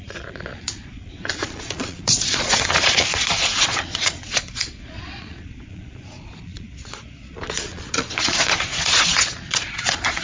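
Paper stickers being peeled from their backing sheet and pressed onto planner pages. Paper rustles and crackles with light taps and clicks, in two stretches: about one and a half seconds in and again about seven and a half seconds in.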